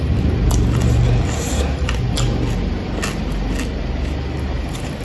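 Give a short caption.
Fingers mixing rice and curry on a plate, making scattered light clicks and wet squishes, over a steady low rumble of background noise.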